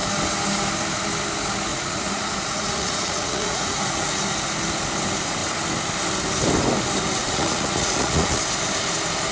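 Claas self-propelled forage harvester picking up and chopping a grass swath for silage, its engine and chopper running with a steady heavy drone, joined by the tractor hauling the silage trailer alongside. A couple of brief low thumps come a little past halfway.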